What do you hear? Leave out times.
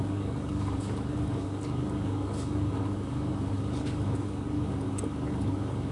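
Steady low mechanical hum with a constant low tone and a slight slow pulsing, with a few faint ticks.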